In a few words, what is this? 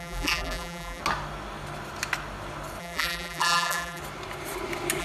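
mixing bowl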